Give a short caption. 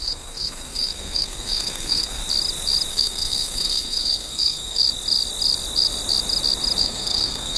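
Crickets chirping at night.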